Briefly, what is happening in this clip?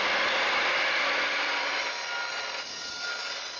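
Evolution R255SMS 10-inch sliding mitre saw with its multipurpose blade cutting through a 3x3 timber fence post and the steel screws in it.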